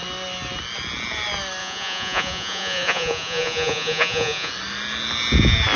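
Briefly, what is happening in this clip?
Dremel rotary tool spinning a small wire wheel inside a carburetor float bowl, scrubbing off rust; its whine wavers in pitch as the wheel is pressed in and eased off, with a few sharp ticks where the brush catches.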